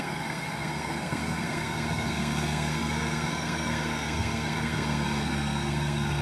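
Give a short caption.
Kubota M6040SU tractor's diesel engine running steadily as the tractor works a flooded paddy, growing gradually louder as it draws near.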